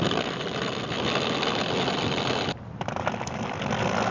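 Wheels of a folding wagon rattling and rumbling as it is pushed over a paved path, with a brief break about three seconds in.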